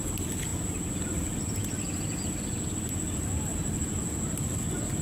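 Outdoor field ambience: a steady, high-pitched insect drone over a low rumble, with a few light clicks of plant stems being handled.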